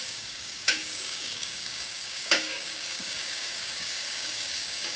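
Eggplant slices sizzling steadily in a little oil on a flat tawa over a low flame, with two sharp clicks of a metal spatula against the pan as the slices are turned over.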